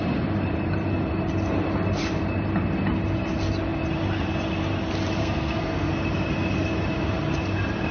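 Steady workshop machinery hum and rumble, with a few short metallic clicks as shims and steel parts are handled on a slurry pump bearing housing.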